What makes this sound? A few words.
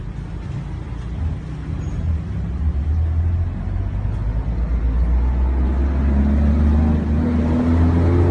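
puppy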